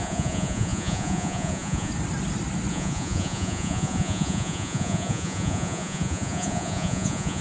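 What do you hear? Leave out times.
Outdoor ambience with no speech.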